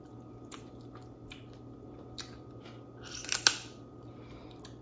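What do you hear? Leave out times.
Close-miked eating of crab legs.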